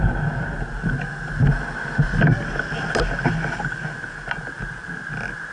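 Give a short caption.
Wind buffeting and road rumble on a handlebar-mounted camera as a bicycle rides along a paved road, with a steady high whine.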